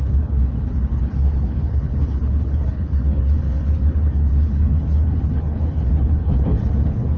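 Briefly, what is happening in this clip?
Inside the cabin of a Shinkansen bullet train pulling out of a station: a steady low rumble of the car running on the track, with a faint whine now and then.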